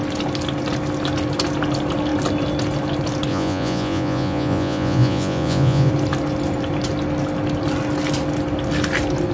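Thick soya chunk curry gravy bubbling in a steel kadhai just after the gas is turned off, with many small pops and a soft hiss, over a steady low hum.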